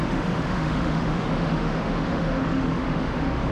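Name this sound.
diesel train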